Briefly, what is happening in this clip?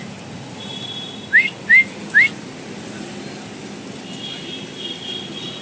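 Four short rising whistles calling the puppies.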